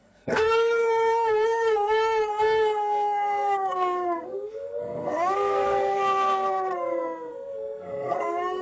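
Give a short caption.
Young Northern Inuit Dog howling.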